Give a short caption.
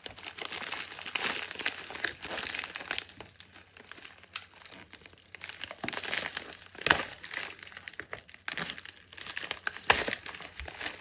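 Packing material crinkling and rustling as it is handled in a shipping box.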